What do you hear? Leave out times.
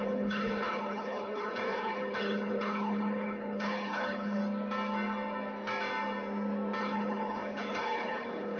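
Church bells ringing continuously, struck over and over in quick, even succession with their tones hanging on between strokes: festive pealing.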